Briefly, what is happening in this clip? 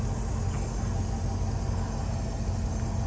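Steady low vehicle rumble, engine and road noise at an even pace with no revving or sudden sounds.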